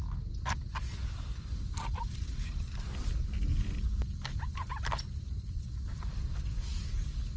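Knife cutting oyster mushrooms off a rotting stump by hand: scattered soft snaps, clicks and rustles as the caps are cut and pulled away, over a steady low rumble.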